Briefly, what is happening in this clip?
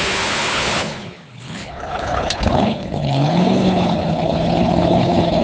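Pulling tractor engine running hard.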